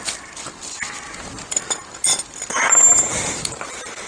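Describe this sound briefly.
Metal hand tools being handled: a few sharp clinks and clicks.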